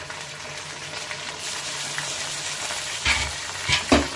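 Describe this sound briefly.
Raw chicken pieces sizzling in hot oil with browned onions as they are stirred in the pot.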